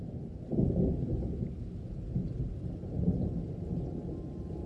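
Low rolling rumble of thunder, swelling to its loudest about a second in and rolling on in smaller swells.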